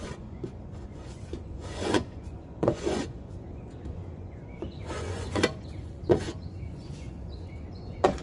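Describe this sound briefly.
Flat metal shovel scraping chicken droppings and old bedding off the plywood floor of a nesting box, in irregular strokes.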